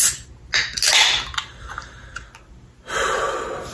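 Wet lip smacks and mouth clicks of someone tasting beer, loudest about a second in. They are followed by a soft breath out near the end.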